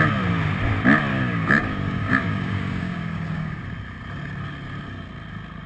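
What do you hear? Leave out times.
Yamaha motocross bike's engine heard from on board while being ridden on a dirt track. It is quieter for the first stretch with a few sharp knocks.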